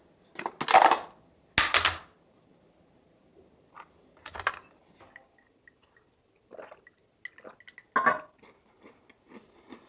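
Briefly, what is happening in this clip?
A string of separate kitchen sounds with quiet gaps between them: dishes and cutlery clinking, and a long metal stirrer clinking in a glass mug as a drink is stirred.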